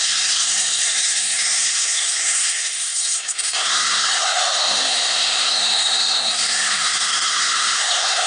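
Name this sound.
hammer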